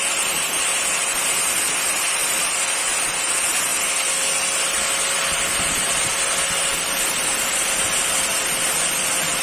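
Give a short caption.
Electric power tool with a sanding disc running at a steady speed while sanding a plastic weld.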